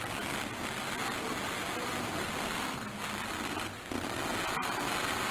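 Loud, steady din of a demolition derby: derby cars' engines running with a crackling, noisy edge, mixed with crowd voices.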